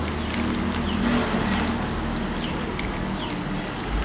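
Cooking water from boiled white cowpeas being poured from a pressure cooker onto raw pumpkin slices in a pan: a steady splashing pour of liquid over the vegetables.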